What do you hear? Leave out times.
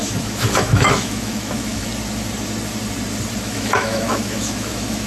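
Kitchen clatter of dishes and utensils.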